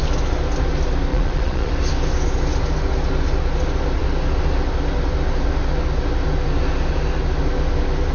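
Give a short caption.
Steady low machine hum with several held tones.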